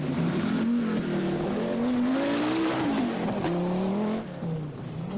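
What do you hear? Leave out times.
Rally car engines, among them an Audi Quattro's, revving hard on a gravel forest stage, the pitch climbing and dropping over and over with gear changes and lifts of the throttle.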